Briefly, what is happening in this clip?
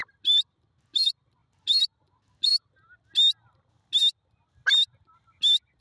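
Grey francolin calling.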